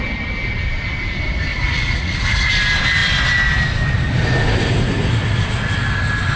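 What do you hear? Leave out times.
MiG-31's twin Soloviev D-30F6 afterburning turbofan engines running at high power.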